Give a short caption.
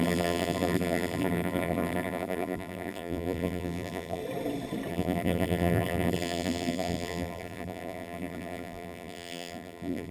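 Underwater sound of scuba divers breathing through their regulators.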